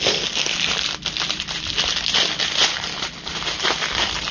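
Clear plastic bags of diamond-painting drills crinkling as they are handled, with irregular crackles.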